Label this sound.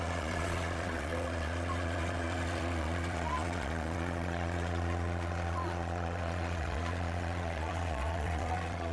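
tractor engine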